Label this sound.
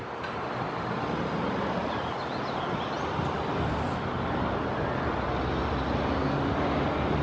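road traffic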